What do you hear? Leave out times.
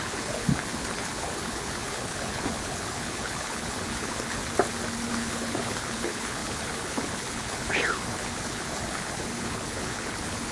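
Freezing rain and sleet falling: a steady hiss, with scattered small ticks of ice pellets hitting.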